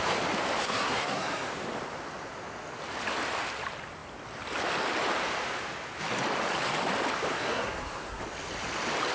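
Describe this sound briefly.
Small waves breaking and washing up a sandy beach, with about ten surges in all.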